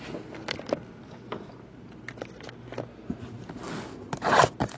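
Scattered light clicks and taps of hands handling a box, then, about four seconds in, a short crinkle of plastic shrink wrap as a hand grabs the wrapped box.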